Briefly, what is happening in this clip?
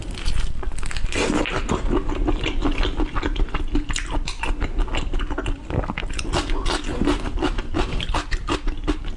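Close-miked eating sounds: chewing single-clove garlic and biting into whole shell-on prawns. Wet chewing with constant crackling and crunching, and a few louder crunches.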